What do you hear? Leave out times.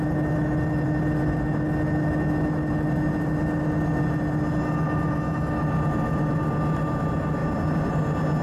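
City bus engine and drivetrain heard from inside the passenger cabin while the bus drives along.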